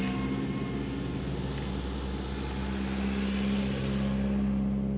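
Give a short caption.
Vintage cars' engines running as the cars drive slowly past one after another. Their steady hum shifts in pitch as each car approaches and passes.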